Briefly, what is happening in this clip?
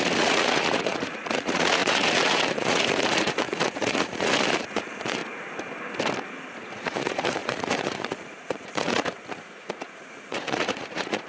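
Airbus A319 jet engines roaring at takeoff thrust as the airliner rolls away down the runway, with heavy wind buffeting on the microphone that makes the level surge and drop abruptly.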